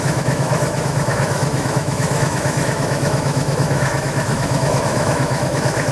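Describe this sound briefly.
Twin ALCO WDG-3A diesel locomotives chugging steadily under power as they pull the train, heard from a coach behind them over wind and rail noise. Each is driven by a 16-cylinder ALCO 251 engine.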